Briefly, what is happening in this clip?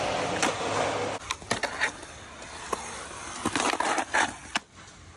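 Skateboards rolling on concrete, the wheels running in a steady noise broken by many sharp clacks of tail pops, board flips and landings, across several short clips.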